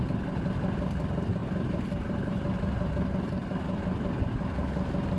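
Outrigger boat's engine running steadily, a continuous low hum.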